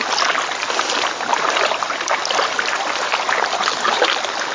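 Small waves lapping and sloshing against a concrete harbour wall and the blocks at its foot, with irregular small splashes.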